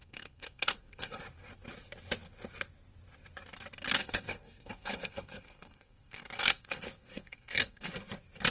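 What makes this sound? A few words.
scissors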